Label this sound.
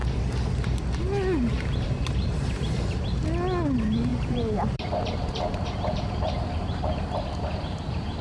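animal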